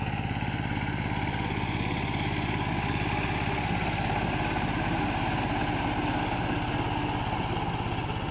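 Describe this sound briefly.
12-horsepower Saifing single-cylinder diesel engine on a two-wheel power tiller running steadily under load, pulling through a flooded, muddy paddy field on rubber wheels.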